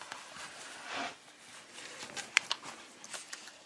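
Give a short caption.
Protecto Wrap self-adhesive flashing tape being handled and unrolled: its paper backing crinkling and tearing, with scattered taps and knocks against the wooden window framing.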